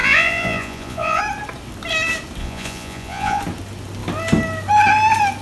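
Domestic cats meowing repeatedly, about six drawn-out meows in a row. They are demanding food: they have been taken off free feeding and their old bowl is empty.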